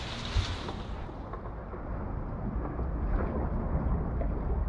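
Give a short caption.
Sea water sloshing and lapping around a sea kayak and the rock at a sea-cave mouth, with paddle splashes and wind on the microphone.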